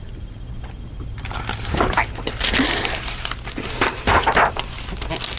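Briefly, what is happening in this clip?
Pages of a picture book being handled close to the microphone, rustling and crinkling as the book is held up and moved.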